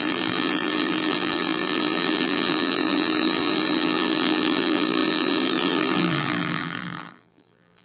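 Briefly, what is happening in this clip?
Electric mixer grinder (mixie) running at full speed, grinding dry-roasted dals and whole spices in a small steel jar.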